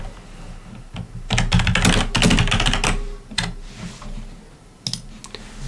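Typing on a computer keyboard: a quick run of keystrokes about one and a half seconds in, lasting about a second and a half, then a few single clicks.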